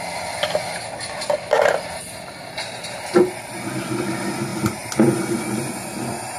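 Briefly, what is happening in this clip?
Irregular sharp clicks and clacks of metal kitchen tongs gripping small plastic toy wheelie bins and knocking them down on a concrete floor, about a dozen knocks over a steady low hiss.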